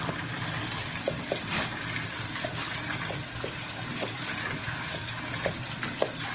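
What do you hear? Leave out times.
Bathtub tap running steadily into a filling tub, with a bull terrier snapping and lapping at the falling stream: irregular short splashes and clicks over the rush of water.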